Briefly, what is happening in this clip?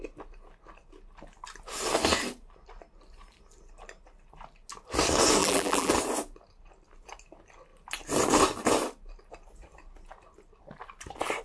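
Eating sounds.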